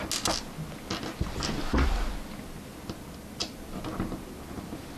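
Small 3D-printed PLA plastic figure parts clicking and tapping as they are handled and pressed together: a scatter of light clicks, the loudest about two seconds in with a soft knock.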